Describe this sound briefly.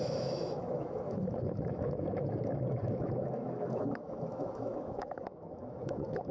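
Scuba breathing through a regulator underwater, heard close up.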